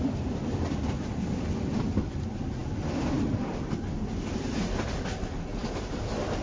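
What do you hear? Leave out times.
Moving train heard from inside a passenger coach: a loud, continuous rattle and rumble, with wheels clacking over the rail joints and frequent knocks as the coach jumps and bounces on rough track.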